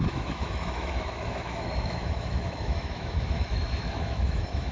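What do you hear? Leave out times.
Low, steady rumble of a freight train of tank cars running away down the line.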